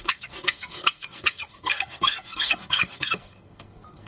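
Hand blow-out pump with its tube in a drilled hole in rock, pumped rapidly to clean out the hole before an anchor is set, each stroke a short squeaky rasp, about a dozen strokes; it stops about three and a half seconds in.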